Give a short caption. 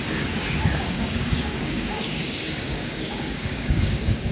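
Wind rumbling on the microphone outdoors, with birds chirping faintly in the background.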